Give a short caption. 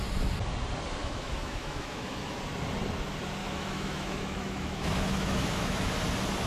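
Pressure washer spraying a jet of water onto a boat hull, rinsing it down: a steady loud hiss of spray with the machine's hum underneath. The sound changes abruptly several times.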